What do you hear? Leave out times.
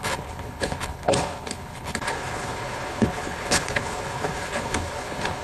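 Wood being struck and broken by hand: about nine sharp knocks and cracks at uneven intervals.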